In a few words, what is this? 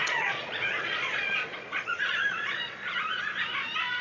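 rifle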